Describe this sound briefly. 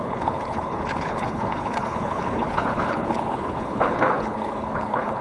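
Steady wind and road noise picked up by a handlebar-mounted action camera on a moving road bicycle, with occasional sharp knocks from the mount over bumps.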